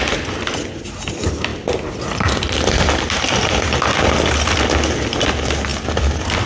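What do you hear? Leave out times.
Reformed gym chalk blocks, shaped like smooth stones, crushed by hand: a dry crunching and crumbling with sharp cracks as the blocks break apart into powder. It comes in three long bouts separated by short quieter pauses.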